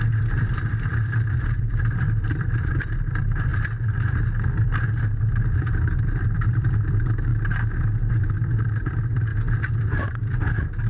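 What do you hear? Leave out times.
Rally car engine running hard at high revs, heard from inside the cabin, with gravel stones clattering against the underbody.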